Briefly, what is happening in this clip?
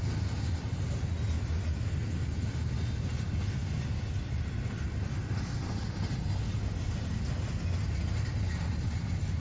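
Double-stack intermodal freight train's well cars rolling past close by: a steady, loud, low rumble of steel wheels on the rails.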